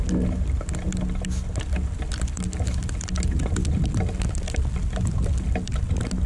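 Steady low rumble with many small sharp ticks scattered throughout, as of falling sleet and snow striking the camera.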